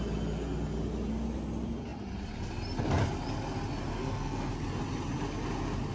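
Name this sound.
garbage truck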